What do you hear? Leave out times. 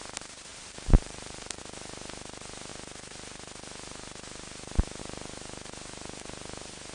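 Steady hiss with no sound from the scene itself: the background noise of a silent newsreel's film transfer.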